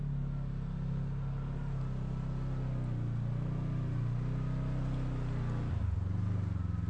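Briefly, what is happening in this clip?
Kawasaki KRX 1000 side-by-side's parallel-twin engine running at low revs while crawling over rocks.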